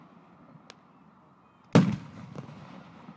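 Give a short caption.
Aerial fireworks shells bursting: about a dozen sharp booms, several in quick pairs, each trailing off in echo.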